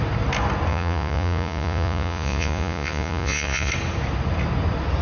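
Light metallic clicks of crimped ring-terminal cable ends and the lugs of an electric motor's terminal block being handled, including a quick run of three or four clicks about three and a half seconds in, over a steady low rumble.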